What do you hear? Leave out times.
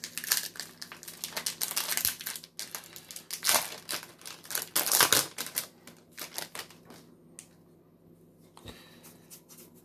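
A foil Magic.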